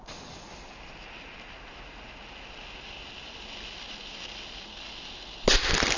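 A faint steady hiss, then one loud firecracker bang near the end, with a short echo trailing off.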